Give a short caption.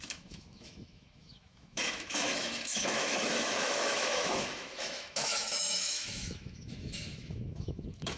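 Wooden concrete formwork being stripped: a run of knocks and wooden clatter as boards and timbers are pried loose.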